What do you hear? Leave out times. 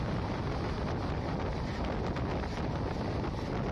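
Steady rush of wind buffeting the microphone from a moving passenger express train, with the train's running noise underneath. The noise is loud and even throughout, heaviest in the low range, with no distinct clicks or horn.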